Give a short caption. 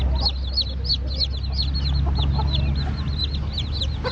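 A brood of newly hatched chicks peeping rapidly and continuously, short high-pitched falling peeps, over a low rumble.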